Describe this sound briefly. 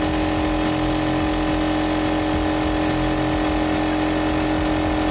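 Small 8-bar, 24-litre air compressor running steadily, its electric motor and piston pump charging the tank through the rebuilt pressure switch. It makes an even, unbroken hum with a strong constant tone.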